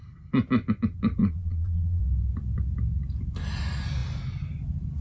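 A man's quick run of short, voiced gasping breaths, then a long breathy exhale about three and a half seconds in, over a low rumble. It is a startled reaction to feeling something brush his ear, which he took for a spider.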